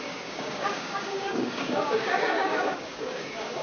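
Indistinct chatter of several voices talking over one another in a room, with no single clear speaker.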